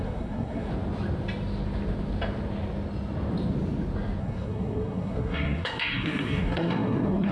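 An English eight-ball pool break-off, heard against low venue hum. About five and a half seconds in, the cue strikes the cue ball and it smashes into the racked reds and yellows. A quick run of ball-on-ball clicks and cushion knocks follows, with one sharper click about a second later.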